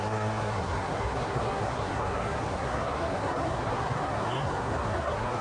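Steady outdoor background noise with a low hum underneath, and a few faint high chirps now and then.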